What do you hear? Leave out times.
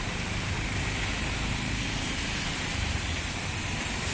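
Road traffic driving through floodwater in heavy rain: a steady wash of tyres splashing and engines running.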